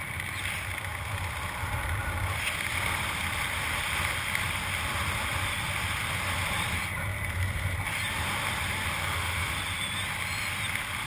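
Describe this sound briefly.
Steady wind rushing and buffeting on the microphone from the airflow of a parachute descent under an open canopy: a low rumble with a hiss over it, swelling and easing slightly but never stopping.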